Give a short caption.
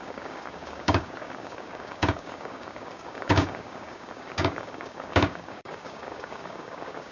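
Heavy rain falls steadily throughout, with a knife on a wooden chopping board.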